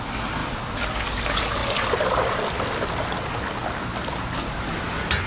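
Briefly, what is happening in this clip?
Cooking utensils and cookware clattering at a street-food stall.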